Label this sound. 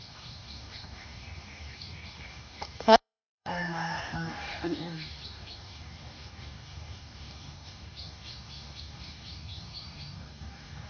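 bird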